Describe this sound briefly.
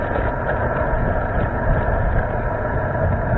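Low, uneven wind rumble on a bicycle-mounted camera's microphone while riding, over a steady mid-pitched hum.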